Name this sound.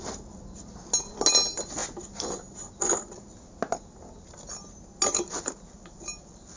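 wrench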